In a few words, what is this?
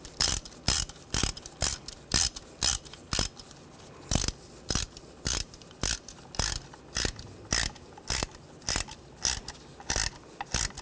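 ratchet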